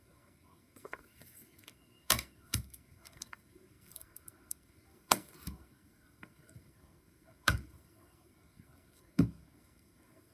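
Crafting materials and tools handled on a desk: four sharp knocks a couple of seconds apart, the first two each followed by a softer tap, with faint paper rustling between.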